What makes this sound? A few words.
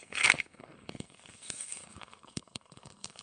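plastic bag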